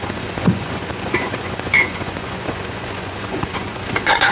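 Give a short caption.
Glass bottles and a glass graduated cylinder being set down on a desk: a few light knocks and clinks.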